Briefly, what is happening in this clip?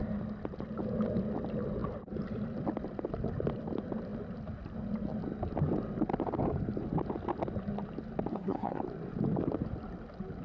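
Sea water sloshing and gurgling.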